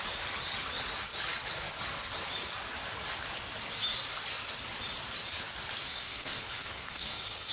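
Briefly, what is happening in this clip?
Continuous high-pitched chirping from small animals, many short chirps coming in quick runs.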